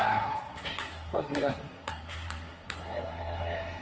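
Table tennis ball bouncing on the table and bats between points: about five sharp, unevenly spaced clicks, with men talking briefly in between.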